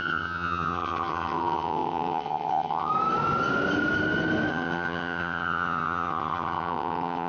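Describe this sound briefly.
Siren of a 2022 Rosenbauer RTX electric fire engine, heard over street noise.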